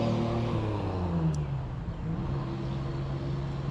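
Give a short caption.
Small motorbike and scooter engines running and revving, their pitch rising and falling one after another.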